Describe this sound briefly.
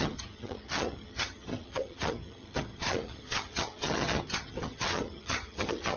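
Several people playing a cup rhythm game.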